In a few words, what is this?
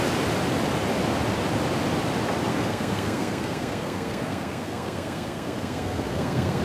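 ocean waves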